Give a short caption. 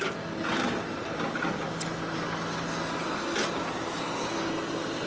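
A steady engine drone with a constant low hum and a higher tone that fades in and out, over a wash of noise.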